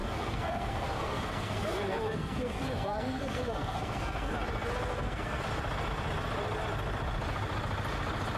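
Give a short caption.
City street ambience: a steady low rumble of traffic, with faint, indistinct voices of passersby now and then.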